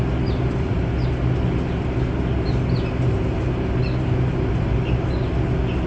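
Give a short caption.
Baby chicks peeping: short, high single peeps scattered irregularly, over a steady low hum.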